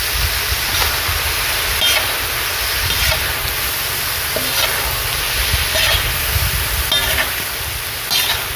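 Metal spatula scraping and clinking on a large flat metal tawa while stirring and turning diced chicken with tomatoes and green chillies, over a steady sizzle of the food frying. The clinks come about seven times, roughly a second or so apart.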